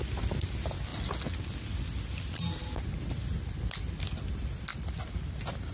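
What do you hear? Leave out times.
A few scattered soft knocks and taps from a knife cutting raw fish on a plastic cutting board and fish pieces being put into a stainless-steel colander, one of them with a short metallic ring.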